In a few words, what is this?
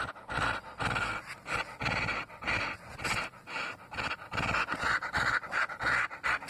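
dog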